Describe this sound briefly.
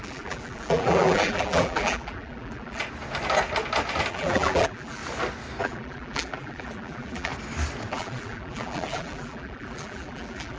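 The plastic body of a Hot Wheels Service Center playset being handled and folded shut, giving hollow plastic knocks and scrapes.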